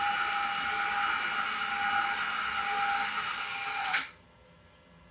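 Electric drive of a Wehrs UltraForce spring-rating machine running as it loads a race car's pull bar to check its rate: a steady motor whine with a high hum that stops abruptly about four seconds in.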